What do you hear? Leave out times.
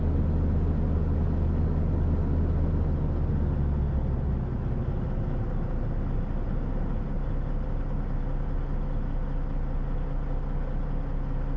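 Narrow-gauge steam locomotive, heard from the cab, coming to a stand.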